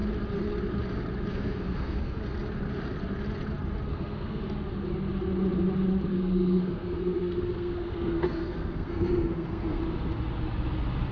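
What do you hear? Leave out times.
Steady rumbling road and wind noise from a bicycle ride along a road, with a low drone that swells and fades a few times.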